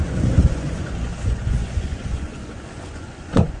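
Wind buffeting the microphone, an uneven low rumble, broken about three and a half seconds in by one sharp click of a pickup truck's door latch as the handle is pulled.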